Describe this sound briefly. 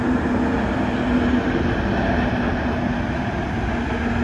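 A motor running steadily, a constant hum over a low rumble.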